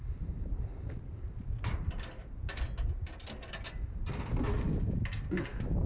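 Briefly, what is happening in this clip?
Repeated metal clanks, rattles and scrapes as a refrigerator on a utility trailer is handled and a cargo net is pulled over the load, over a steady low rumble.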